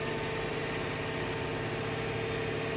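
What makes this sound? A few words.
vehicle engine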